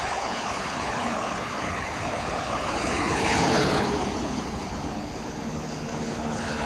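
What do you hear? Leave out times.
Street traffic: cars passing on a multi-lane road, one after another swelling up and fading, over a steady low rumble.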